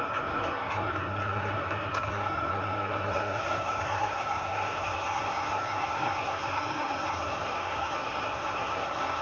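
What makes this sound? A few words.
metal lathe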